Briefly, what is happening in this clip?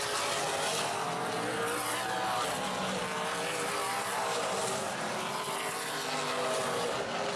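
A field of Super Late Model stock cars racing on a short oval track. Their V8 engines rise and fall in pitch as the cars accelerate off the turns and lift going into them, with several engines overlapping.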